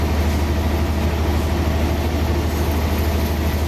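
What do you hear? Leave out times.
Large band sawmill machinery running steadily with an even, deep drone.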